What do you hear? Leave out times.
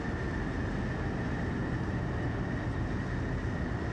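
Ship engines and machinery running in a steady low rumble, heard from the ferry's open deck with a harbour tug's diesels working hard alongside. A constant high-pitched whine runs over the rumble.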